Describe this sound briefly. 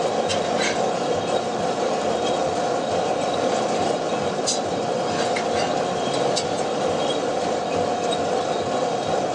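Two-barrel Probat sample coffee roaster running steadily, its drum and air flow making a continuous mechanical noise with beans tumbling inside, mid-roast and browning before first crack. A few sharp metallic clicks come as the sampling trier is pushed into the drum and drawn out.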